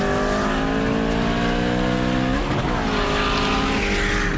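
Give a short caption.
Twin-turbocharged Ford Mustang Shelby GT350's V8 at full throttle from inside the cabin, rising in pitch through each gear.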